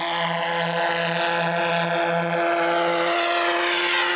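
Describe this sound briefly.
Twin pulsejet engines of a large radio-controlled F/A-18 Hornet model in flight.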